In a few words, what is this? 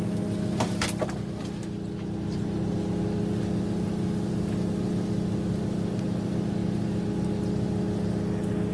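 boat engine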